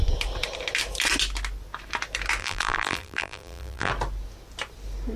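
Clear plastic blister packet crinkling and crackling in a run of sharp, irregular bursts as a small keychain toy is pulled out of it. The loudest crackles come about one and three seconds in, and the handling stops about four seconds in.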